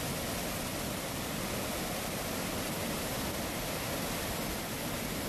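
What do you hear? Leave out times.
Water pouring steadily over a low stone weir into a foaming pool: a loud, even rush of falling water.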